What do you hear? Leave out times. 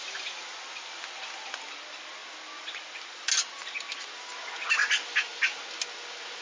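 Hand tools and loose metal parts clinking and tapping against a car's stripped steel front end, in many sharp clicks.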